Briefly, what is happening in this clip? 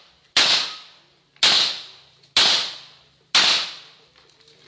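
Handgun shots fired one at a time in a practical-shooting course of fire, each a sharp crack with a short ringing tail.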